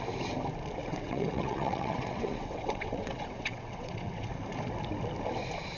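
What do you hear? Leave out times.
Scuba diver breathing underwater through a regulator.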